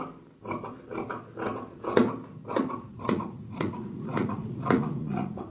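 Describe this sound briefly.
Tailoring scissors cutting through blouse fabric on a table.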